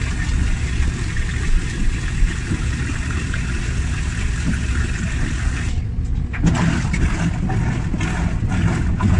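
Kenmore top-load washing machine filling its tub with water during a clean-washer cycle: a steady rush of running water. About five and a half seconds in it drops out briefly, then gives way to a different steady noise with light clicks.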